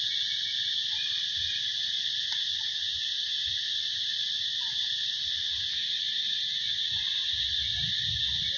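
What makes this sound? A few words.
insects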